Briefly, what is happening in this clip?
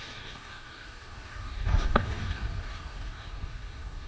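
Small waves washing against jetty rocks, with wind buffeting the microphone.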